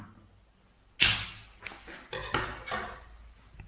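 Scissors snipping Dacron fishing line, with two small sharp clicks and then a louder clack just under a second in, followed by light scattered clicks as the scissors are laid on the wooden tabletop and small pieces are handled.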